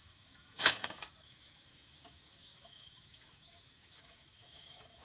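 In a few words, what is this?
knocking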